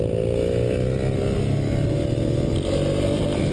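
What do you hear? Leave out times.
Small ATV (quad bike) engines running.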